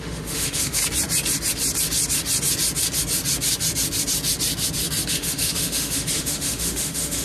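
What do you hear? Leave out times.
Sandpaper rubbed by hand along a wooden shovel handle in quick, even back-and-forth strokes.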